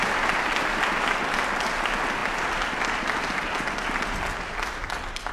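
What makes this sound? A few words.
applause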